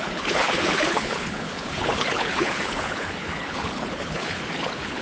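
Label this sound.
waves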